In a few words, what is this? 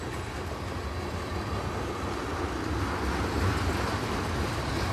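freight train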